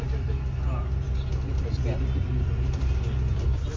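Steady low rumble of a double-decker bus's engine and road noise, heard from inside the passenger cabin.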